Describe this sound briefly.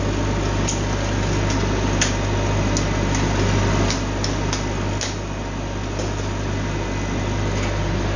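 A laser cutter runs with a steady low hum while cardboard sheets are lifted and shifted in its bed, with light rustles, clicks and a knock. The hum cuts off, and scattered sharp taps and knocks follow as a panel is fitted onto an aluminium-extrusion frame.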